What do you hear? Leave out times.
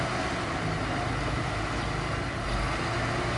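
Diesel dump truck engine running while its tipper bed is raised.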